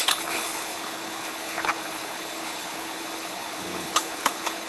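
Steady mechanical hum and hiss, with a few faint short clicks.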